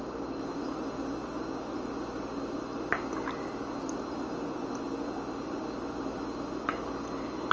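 A man sipping beer from a glass and swallowing: mostly faint and quiet, with a few short soft clicks about three seconds in and again near the end.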